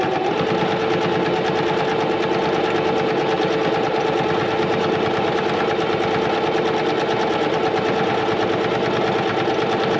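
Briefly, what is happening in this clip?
Singer electric sewing machine stitching a decorative border pattern through scrapbook cardstock.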